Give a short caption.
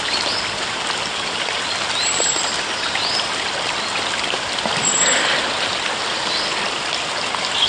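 Steady outdoor background hiss.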